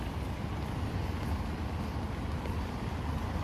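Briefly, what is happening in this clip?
Steady city street traffic noise, the running of many cars on a busy road, with an occasional car horn.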